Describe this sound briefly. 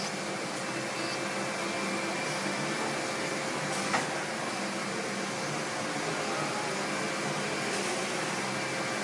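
Roll-slitting machine running steadily while cutting a mother roll into narrower rolls: a continuous whirring hum with a faint constant whine and a few light clicks.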